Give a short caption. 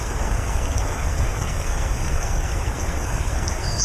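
Steady soft hush of flowing water in a shallow tidal creek.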